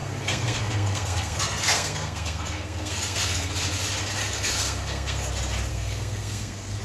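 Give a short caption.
Steady low hum of restaurant kitchen equipment, with scattered clatter and a few short bursts of noise over it.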